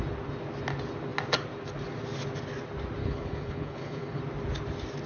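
Steady low mechanical hum, with a few small clicks and taps about one and a half seconds in from hands handling a crochet hook, yarn and a plastic toy.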